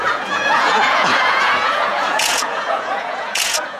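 Laughter with two camera shutter clicks, about a second apart, in the second half.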